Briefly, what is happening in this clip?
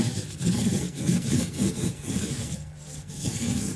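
Small paint roller rolling wet paint onto a kitchen island's cabinet panel.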